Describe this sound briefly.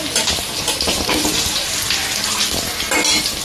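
Boiled eggs and sliced onions frying in hot oil in pans on a gas stove, sizzling and crackling throughout.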